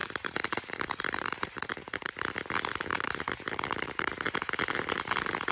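Ground-based consumer firework fountain throwing crackling sparks: a dense, rapid crackle of many small pops.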